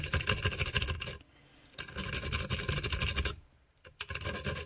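Multipick steel wave rake scrubbed rapidly in and out of a cruciform safe lock against tension, scraping over the side rows of pins. It comes in three bursts of fast scraping, with short breaks about a second in and again about three and a half seconds in.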